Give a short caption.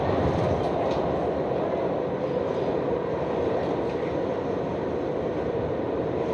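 New York City Subway 3 train running steadily between stations, heard as continuous ride noise from inside the car.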